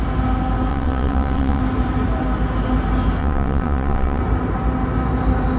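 Norfolk Southern train passing on a curve: a steady low rumble with a steady droning hum over it.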